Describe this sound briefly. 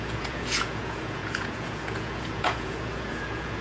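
Cosmetic stick's packaging being worked open by hand: a few scattered rustles and sharp clicks.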